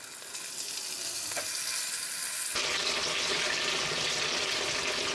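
Whole spice-marinated fish sizzling in hot oil in an iron kadai. About two and a half seconds in, with the fish turned over onto its unfried side, the sizzle becomes much louder and then stays steady.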